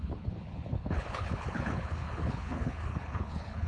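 Low, steady engine drone from the docked ferry's running engines and a petrol tanker truck driving down the ferry's car ramp, with a rushing noise coming in about a second in.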